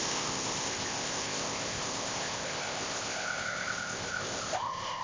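Steady rushing and splashing of water pouring down indoor water slides and play-structure spouts, echoing in a large hall. Faint distant voices call out in the second half, one long falling call near the end.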